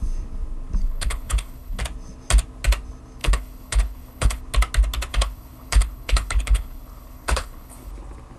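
Typing on a computer keyboard: a run of irregular key clicks in short bursts, thinning out near the end.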